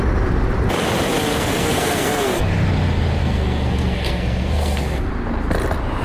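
Honda NC750's parallel-twin engine running at low speed as the motorcycle slows. About half a second in, a loud hiss lasts roughly two seconds, and there is a sharp click near the end.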